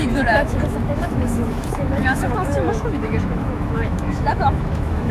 Île de la Cité, Paris, France - Tourists and sun
Young tourists discuss about sexfriends, water of the Seine river is flowing on stairs, a big tourist boat begins to navigate.